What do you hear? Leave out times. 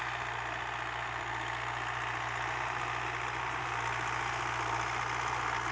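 Farm tractor's diesel engine running steadily under load as it pulls a disc harrow through ploughed soil, growing louder as it comes close.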